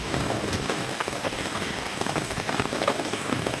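Rain falling steadily, drops pattering on wet surfaces in a dense run of small ticks.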